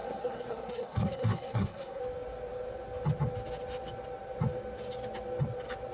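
Steady two-tone electrical hum from the stopped CNC router. Over it come several light knocks and rubbing as a hand works a white strip loose from around the router bit.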